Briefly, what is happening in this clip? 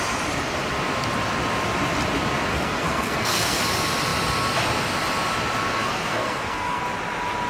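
Kumamoto city tram running on its street track.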